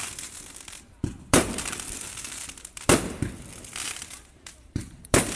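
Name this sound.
fireworks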